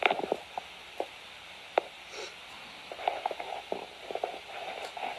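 Puppies play-wrestling, heard through a phone's small speaker: scattered short scuffling noises, small grunts and clicks in irregular clusters, with one sharp click about one and a half seconds in.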